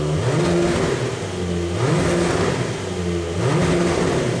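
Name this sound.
car exhaust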